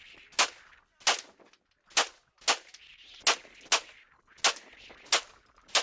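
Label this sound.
pistol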